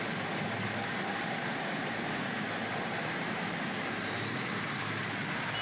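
Steady background noise with no distinct events: room tone.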